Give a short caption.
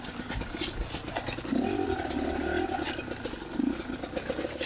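Kamax KMX 250MT two-stroke dirt bike engine running at low revs.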